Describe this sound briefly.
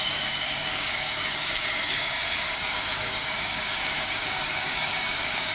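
Band sawmill running steadily, its blade sawing through timber boards.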